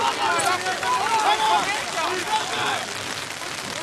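Several men shouting at once, loudest in the first three seconds and easing off near the end, over a steady hiss of rain.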